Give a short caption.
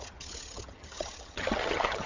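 Shallow stream water running steadily.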